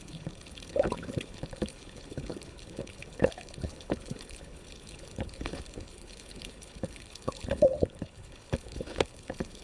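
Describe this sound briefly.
Muffled underwater gurgling and sloshing at a submerged camera.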